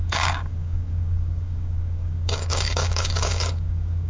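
A brief swish shortly after the start, then a quick clatter of metal coins clinking and jingling together for about a second, a little past halfway.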